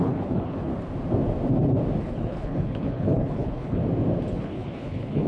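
A low rolling rumble that swells and fades several times, like distant thunder.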